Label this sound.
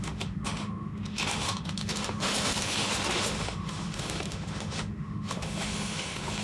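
plastic bag rustling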